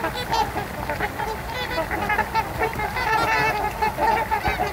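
A flock of trumpeter swans honking faintly, with many short horn-like calls overlapping. The calls are busiest about three and a half seconds in.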